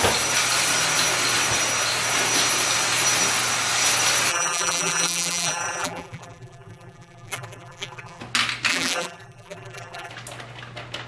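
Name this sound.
vacuum cleaner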